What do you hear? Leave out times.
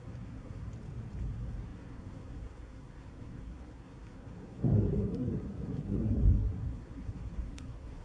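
Thunderstorm with steady rain falling throughout.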